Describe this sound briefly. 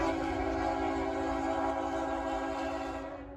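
CSX freight locomotive sounding its multi-note horn in two long blasts over the rumble of the approaching train.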